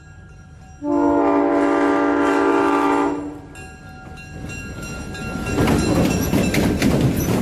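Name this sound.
train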